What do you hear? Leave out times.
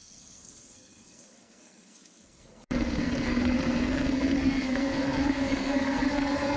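Devastator tank chassis's gear motors whining and its treads rattling as it drives over grass, heard close from a camera mounted on the chassis. The whine rises and falls a little with speed.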